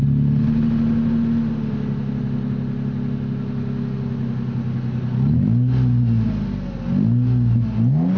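2023 Toyota 4Runner TRD Pro's 4.0-litre V6 through its TRD performance exhaust: it fires up, idles steadily, then from about five and a half seconds in is revved in several quick throttle blips, each rising and falling in pitch.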